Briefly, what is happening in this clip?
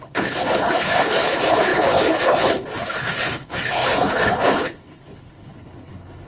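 Curry powder frying in hot oil in a nonstick pan.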